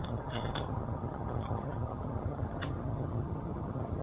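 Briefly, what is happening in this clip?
A few faint metallic clicks as the timing chain and cam sprocket of an LS V8 are turned by hand to line up the timing dots, over a steady low background hum.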